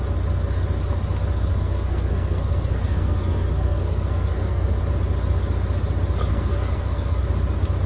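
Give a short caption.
Heavy truck's diesel engine idling steadily shortly after a cold start, heard from inside the cab, with a deep even hum and a few faint clicks.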